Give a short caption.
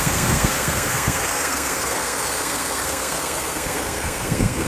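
Steady rushing of water pouring from an irrigation pump set's outlet pipe into a concrete tank, with a few brief low thumps of wind on the microphone.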